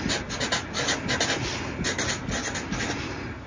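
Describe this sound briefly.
Felt-tip marker writing on paper: a faint run of quick strokes.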